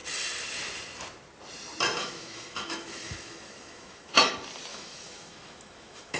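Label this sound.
dishes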